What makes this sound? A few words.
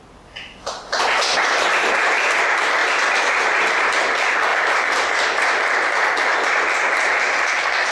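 applause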